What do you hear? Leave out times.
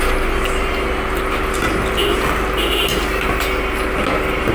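People eating seafood by hand at a table.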